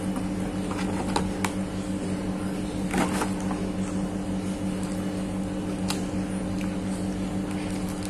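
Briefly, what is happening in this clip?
Eating sounds: chewing, small crunches and the rustle of a paper food wrapper and cardboard box, heard as scattered short crackles and clicks. A steady low hum runs underneath.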